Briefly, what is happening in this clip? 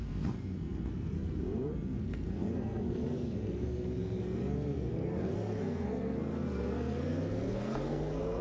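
Sport motorcycle engines running hard and revving up and down.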